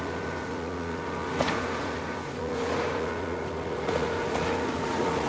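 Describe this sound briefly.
Powerboat engines running at speed as boats pass one after another, over rushing water and wind buffeting the microphone.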